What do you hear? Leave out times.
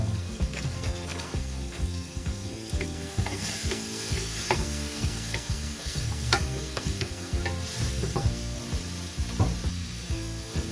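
Chopped tomatoes, onions and garlic sizzling as they sauté in oil in a nonstick pan.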